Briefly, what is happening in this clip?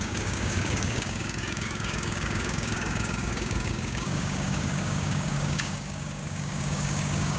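John Deere 420 two-cylinder tractor engine running as the tractor drives past.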